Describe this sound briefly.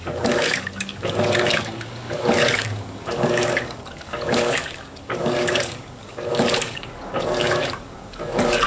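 Electrolux LAC12 top-load washing machine agitating on its Silent Cycle function.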